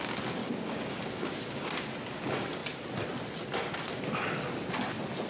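Footsteps of a uniformed color guard marching across a gymnasium's wooden floor, a string of short knocks over the low hubbub of the room.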